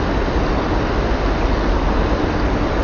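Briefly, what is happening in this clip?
Steady rushing of river rapids.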